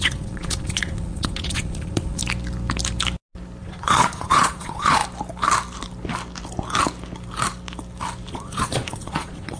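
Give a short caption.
Foley recordings of a person eating crunchy food, played as a series of separate takes: crisp bites and chewing crunches.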